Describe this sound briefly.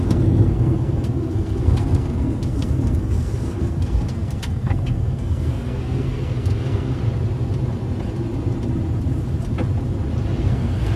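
A car's engine and tyre noise heard from inside the vehicle while driving along a narrow road: a steady low rumble with a few small knocks and clicks scattered through it.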